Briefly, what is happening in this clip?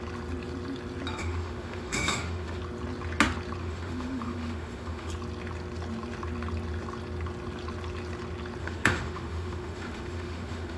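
Steady low hum of a kitchen, with four or five sharp clinks of dishes being handled at the counter, each ringing on briefly.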